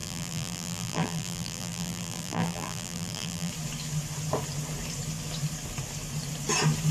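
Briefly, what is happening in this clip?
Sliced zucchini and bell pepper sizzling steadily in oil in a frying pan, with scattered sharp knocks of a knife slicing zucchini down onto a plastic cutting board.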